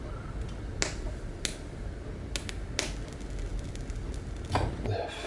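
Slice of ham sizzling under a high-power blue laser beam: a faint sizzle broken by sharp crackling pops at irregular intervals, with a louder hiss about four and a half seconds in.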